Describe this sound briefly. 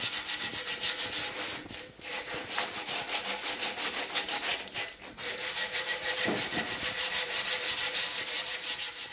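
Sandpaper rubbed by hand along a bare wooden walking stick in quick back-and-forth strokes.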